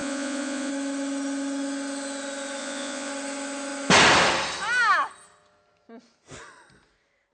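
Hydraulic press pump humming steadily as it loads a Prince Rupert's drop between coins to about 50 tonnes. About three and a half seconds in, a sudden loud bang as the drop explodes under the load, and the press hum stops.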